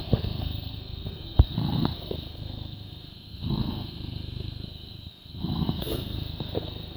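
British Shorthair cat purring close up, the rumble swelling and fading with each breath about every two seconds. A single sharp click a little under one and a half seconds in.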